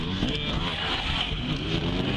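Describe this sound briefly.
Enduro motorcycle engines revving up and down as the bikes ride the course, with people talking nearby.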